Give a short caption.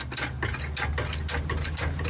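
Hydraulic floor jack being worked under a pickup, its handle and pump mechanism clicking and knocking over and over as the front of the truck is lifted.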